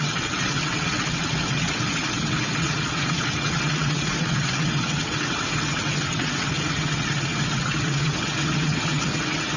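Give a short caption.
Steady rush of water splashing from a hose jet into a tub where a basket of shucked scallops is being washed, over a constant low machine hum.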